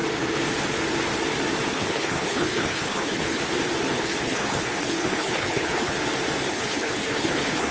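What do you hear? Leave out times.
Multi-blade granite block cutter sawing through a granite block under a water spray: a steady, even hiss and grind of blades and water with a faint hum underneath.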